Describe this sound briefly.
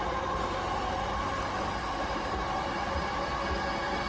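JR East E233 series 5000 electric train running, heard inside the passenger car: a steady rumble of wheels on rail with faint steady whining tones over it.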